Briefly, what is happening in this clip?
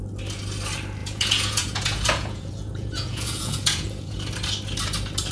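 Fishing rods and tackle being handled and rummaged through: a string of irregular light knocks and clinks.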